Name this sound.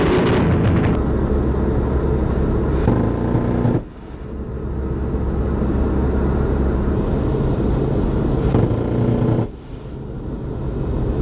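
rotary cannon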